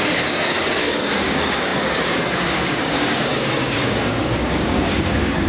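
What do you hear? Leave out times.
Twin-engine jet airliner climbing out after take-off.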